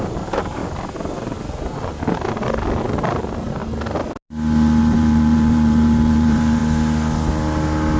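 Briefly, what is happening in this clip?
Motorboat engine running at speed, with wind buffeting the microphone and water rushing past.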